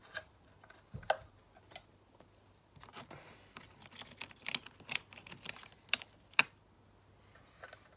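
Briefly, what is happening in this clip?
Scattered light metallic clicks and small taps as screws are handled and fitted into the crankcase halves of a Stihl TS350 cut-off saw.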